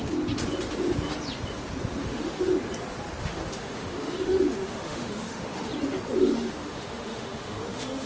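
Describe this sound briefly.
Racing pigeons cooing repeatedly in their loft, a low murmuring coo coming and going in overlapping phrases.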